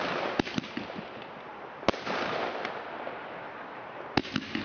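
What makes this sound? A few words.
fireworks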